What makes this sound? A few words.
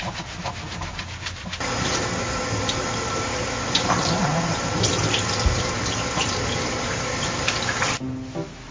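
dog bath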